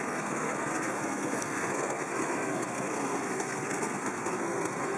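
Several vintage motorcycle engines idling together in a steady, rough-running drone.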